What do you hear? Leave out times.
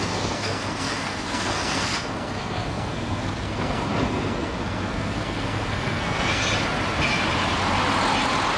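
Heavy dump truck's diesel engine running amid street noise.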